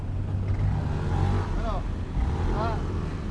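Small motor scooter engine idling with a steady low rumble.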